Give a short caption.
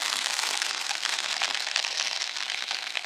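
Firework fizzing and crackling.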